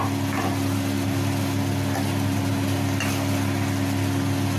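A few light clinks of a spoon against a pan and plate as the okra curry is served, over a steady low hum.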